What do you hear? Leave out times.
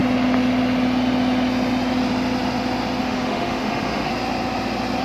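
Mobile boat hoist (travel lift) running under load as it drives slowly with a yacht in its slings: its engine and hydraulic drive give a constant hum with a steady tone.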